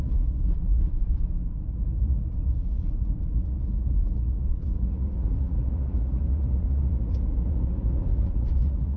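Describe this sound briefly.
Steady low rumble of a car driving on an asphalt road: tyre and engine noise heard from inside the moving car.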